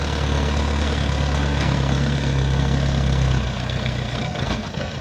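A Toyota Land Cruiser's engine runs at low revs as the 4x4 crawls slowly over granite boulders. Its steady low drone eases off a little under three and a half seconds in.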